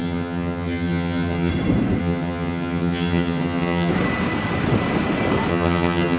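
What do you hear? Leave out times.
The Grove trolley, a battery-electric double-decker streetcar on a 1950s Boston streetcar undercarriage, running on its rails.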